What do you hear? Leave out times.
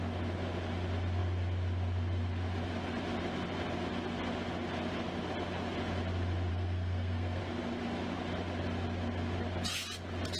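VIA Rail EMD F40PH diesel locomotives standing and running, a steady loud engine drone with a deep hum.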